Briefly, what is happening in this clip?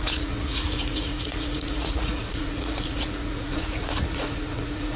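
A person chewing food close to the microphone, with scattered sharp smacking and clicking mouth sounds. A faint steady low hum runs underneath.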